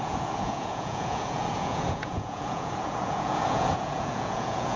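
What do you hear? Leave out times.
Twin rear-mounted Rolls-Royce AE 3007 turbofans of an Embraer ERJ regional jet running as it taxis, a steady high whine over the engine noise.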